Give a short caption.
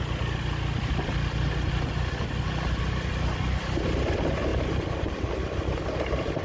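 Honda Tiger's single-cylinder four-stroke engine running steadily while the motorcycle is ridden along.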